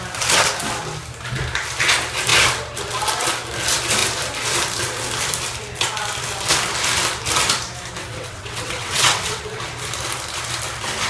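Thin plastic bag crinkling and rustling in irregular bursts as slime is pulled out of it by hand, with a couple of sharper crackles about a second and two and a half seconds in.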